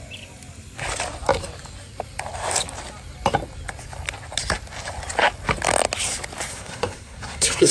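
Scattered scrapes, rustles and light clicks of a banana flower's red bracts being peeled back and handled. Near the end, water pours into an aluminium pot and splashes on its bottom, the loudest sound.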